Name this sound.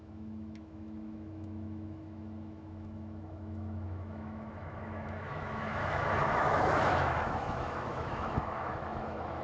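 industrial hum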